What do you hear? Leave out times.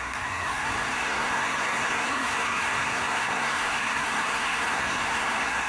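HOYOMA HTHG-2000C 2000 W heat gun running, its fan blowing steadily.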